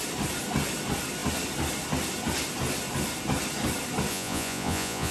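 Treadmill running, with a steady rhythm of feet thudding on the moving belt about three times a second over the steady hiss of the belt and motor.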